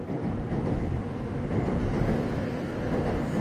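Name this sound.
train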